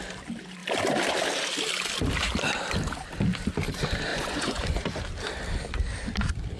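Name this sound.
splashing water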